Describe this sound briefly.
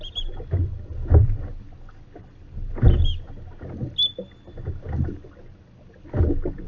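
Oars of a Venetian rowing boat working the water.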